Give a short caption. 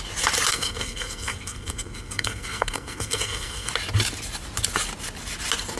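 Origami paper being unfolded and creased by hand: faint rustling and crinkling, with a few sharper crisp snaps of the paper.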